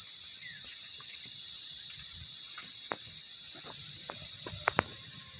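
Insects in the surrounding vegetation, a steady, even high-pitched buzz that does not change, with a few short clicks from handling in the second half.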